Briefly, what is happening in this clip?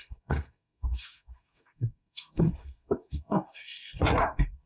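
Hands kneading and pressing out pizza dough on a floured wooden board: scattered knocks and thumps on the board.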